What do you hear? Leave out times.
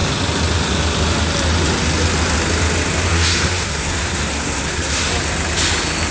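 A steady, low engine hum like an idling engine, with a broad background rumble and no distinct knocks or changes.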